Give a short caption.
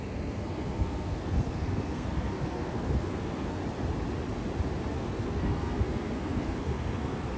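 River rapids rushing in white water.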